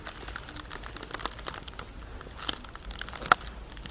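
Rustling and crinkling handling noise with many small scattered clicks and one sharp click about three and a half seconds in, over a steady low hum.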